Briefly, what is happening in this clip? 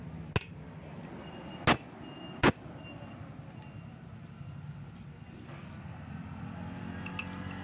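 Sharp metal-on-metal strikes of a hammer on a hand impact driver, driving screws on a Yamaha DT125 two-stroke engine: a lighter tap.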